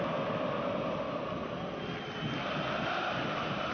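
Steady stadium ambience under a football broadcast: an even wash of crowd-like noise with no single event standing out. A faint, thin high tone runs through the second half.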